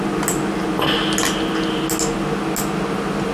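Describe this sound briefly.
Computer keyboard keys and mouse buttons clicking in scattered single presses, over a steady low hum.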